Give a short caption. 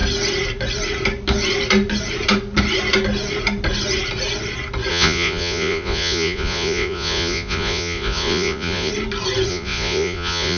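Sharpening stones on a Wicked Edge guided sharpener rasping in quick alternating strokes along both sides of a clamped carbon steel Sabatier slicer blade.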